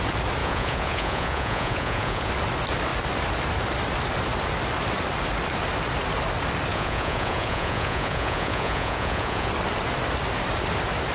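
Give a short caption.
Steady, even rainfall, with single drops ticking out here and there above the constant patter.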